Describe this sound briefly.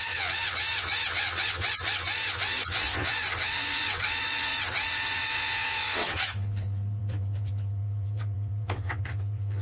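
Cordless drill drilling into a steel bench-vise jaw.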